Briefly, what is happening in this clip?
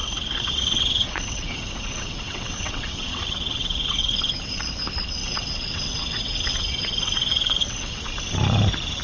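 Night insects chirping.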